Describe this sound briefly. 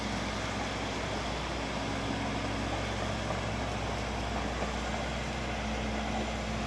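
Komatsu D85ESS-2 crawler bulldozer's diesel engine running steadily as the machine crawls on its steel tracks.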